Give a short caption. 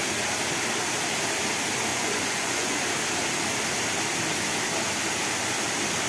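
Waterfall cascading over rock into a pool: a steady rushing of water.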